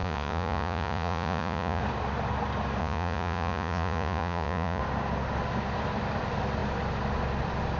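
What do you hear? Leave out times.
Shantui crawler bulldozer's diesel engine running steadily while it pushes soil with its blade.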